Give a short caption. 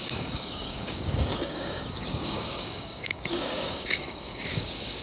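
A knife cutting through leek stems and roots as they are trimmed, making short crisp snaps.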